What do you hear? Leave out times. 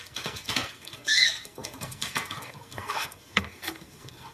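Small, faint scratches and taps of a sun conure moving about under a cardboard box.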